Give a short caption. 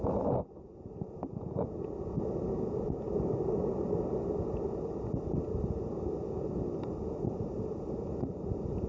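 Underwater ambience in a shallow tidepool, heard muffled through a submerged camera: a steady wash of moving water with scattered sharp clicks.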